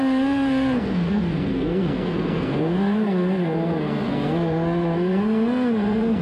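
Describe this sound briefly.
Onboard sound of a small open-wheel dirt-track race car's engine at racing speed. The engine note climbs on each straight and drops back into each turn, in a repeating lap rhythm, with the engines of nearby cars underneath.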